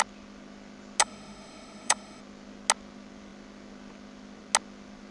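Five sharp single clicks of a computer mouse, spaced irregularly, over faint steady room tone.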